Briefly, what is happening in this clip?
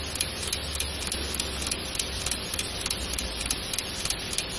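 Escapement of an old French alarm-clock movement ticking steadily as it runs. The movement runs only when laid flat and stops when stood upright, so it needs servicing.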